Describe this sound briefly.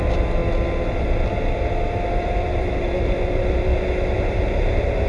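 Mazda Miata race car's four-cylinder engine at speed, heard from inside the cabin.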